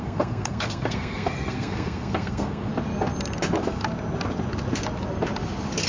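E5 series Shinkansen train heard from inside the passenger car: a steady low rumble with many irregular clicks and knocks from the wheels over rail joints and points, and a faint wheel squeal now and then, as the train approaches its terminus.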